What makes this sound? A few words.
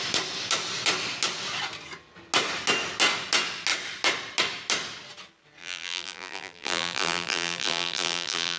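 mallet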